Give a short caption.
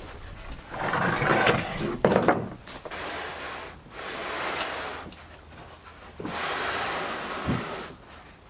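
Curved laminated wooden skirting board sliding and rubbing across a plywood jig table in several scraping strokes, with a few sharp wood-on-wood knocks as it is set in place.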